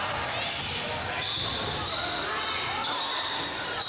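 A basketball being dribbled on a hardwood gym floor, with repeated thuds over an echoing din of players' and spectators' voices. A couple of held high squeaks come through, about one and a half seconds in and again near the end.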